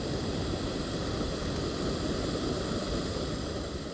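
Trangia camping stove burning under a kettle of water, a steady rushing roar that fades away near the end.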